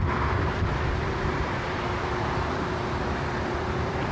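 Steady outdoor background noise with a faint steady hum, and light wind buffeting the microphone in the first second.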